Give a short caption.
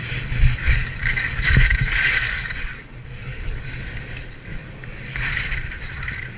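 Skis sliding and carving down packed, bumpy snow, the edges scraping in swells that come and go, over a steady low rumble.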